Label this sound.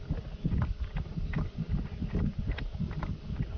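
footsteps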